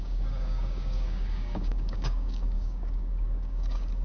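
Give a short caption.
Steady low rumble of a car's idling engine heard inside the cabin, with scattered small clicks of handling.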